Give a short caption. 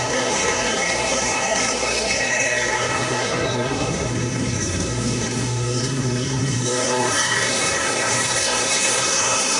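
Multi-tone air horn of the lead locomotive, EMD GP38-2 FURX 5554, sounding the long, long, short, long grade-crossing signal.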